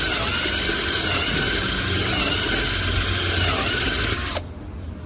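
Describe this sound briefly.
SHAWTY 20V cordless drill drilling into a softwood board with a twist bit. First come a few short trigger bursts of motor whine.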